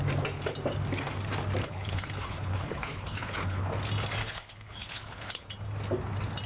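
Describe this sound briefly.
Practice weapons clacking and knocking against each other and against shields, many sharp strikes in quick irregular succession during group sparring, over a steady low hum.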